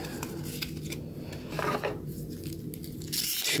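A foil trading-card booster pack wrapper being torn open with a loud crackling rip that starts near the end, after a few seconds of faint card handling.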